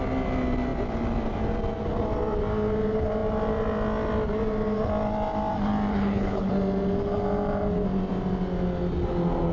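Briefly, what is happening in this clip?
Honda CBR1000RR-R Fireblade SP's inline-four engine running through an SC Project exhaust with the catalytic converter deleted, under way with wind rush.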